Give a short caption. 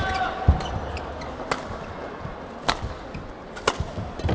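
Badminton rally.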